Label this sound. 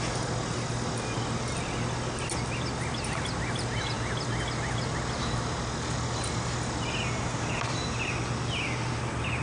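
bird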